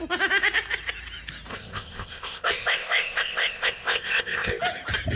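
Laughter: a long run of quick, high-pitched laughing syllables that cuts off suddenly near the end, opening with a sharp smack.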